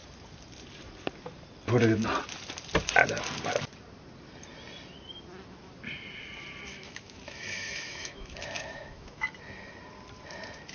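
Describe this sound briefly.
Light snipping and handling clicks as green stalks are sliced with a serrated sickle over a steel bowl, with insects buzzing in the background.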